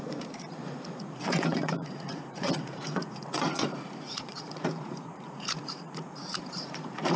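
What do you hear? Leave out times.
Hand tools and metal and plastic parts clinking, rattling and knocking as the projection tube and lens assemblies of a rear-projection TV are pried and pulled apart: irregular sharp knocks and clicks.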